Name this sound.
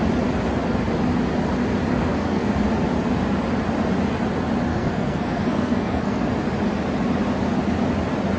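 train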